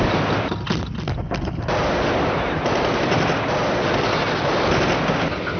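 Sustained automatic gunfire, shots running together into a continuous rattle.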